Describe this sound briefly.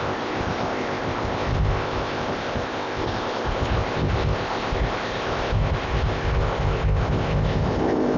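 River water rushing around a drift boat, steadily getting louder as the boat runs into a rapid, with wind buffeting the microphone.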